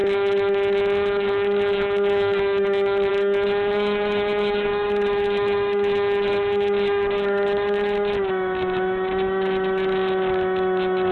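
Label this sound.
RC airplane motor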